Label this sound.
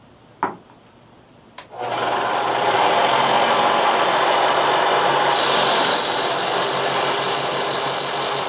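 band saw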